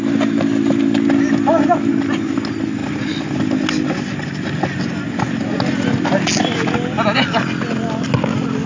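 Football players calling out to each other at a distance during a passing drill, over a steady low hum, with scattered light knocks. One sharp, loud thump stands out about eight seconds in.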